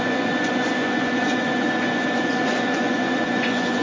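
Steady droning machine hum with a constant whine that does not change, and a few faint light ticks over it.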